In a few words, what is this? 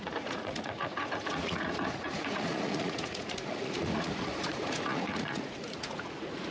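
wind and water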